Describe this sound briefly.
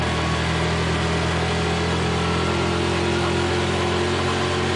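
Yamaha Rhino 450 UTV's single-cylinder engine running steadily under way, heard from the seat, its pitch drifting a little up and down with the throttle.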